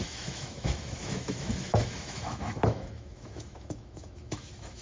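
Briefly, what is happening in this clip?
Plastic wrapping rustling as a wrapped picture frame is pulled out and handled.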